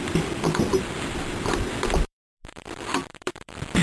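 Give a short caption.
Scattered knocks and thumps from a mock scuffle and a handheld camera being moved about, over steady room hiss.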